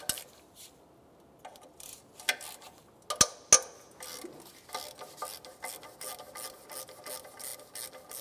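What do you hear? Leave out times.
Ratchet wrench with an 11 mm (7/16 in) socket clicking in runs of rapid clicks as it backs out the fuel-rail mounting bolts.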